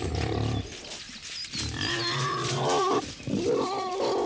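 Wild boar grunting deeply, then a run of higher squeals from the striped piglets.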